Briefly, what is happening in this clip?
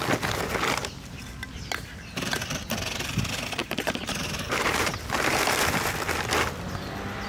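Charcoal sticks being set down in a brick fire pit: scattered hard clicks and knocks of charcoal against charcoal and brick.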